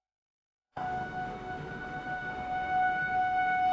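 Silence for about a second, then an outdoor civil-defence tornado warning siren sounding a steady tone, slowly growing louder.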